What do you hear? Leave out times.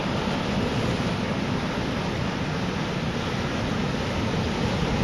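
Ocean surf from a typhoon swell breaking on the shore.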